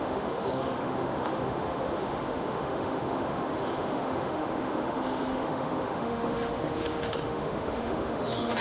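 Steady outdoor forest ambience with a few faint bird chirps in the first half. Later come several light metallic clicks and clinks from a wire grill basket being handled, loudest near the end.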